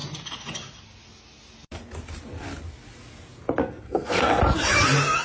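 Ceramic plate of wet cat food clattering and scraping on a wooden floor, loud and rough in the last two seconds, after a faint first half.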